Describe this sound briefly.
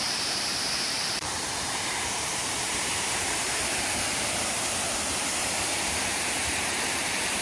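Waterfall: a steady rush of falling water.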